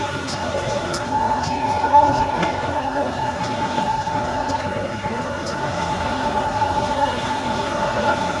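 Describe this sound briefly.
Massey Ferguson 385 tractor's diesel engine running under load as it pulls a spring-tine cultivator through the soil, with a steady, slightly wavering whine over the engine noise and faint clinks from the tines.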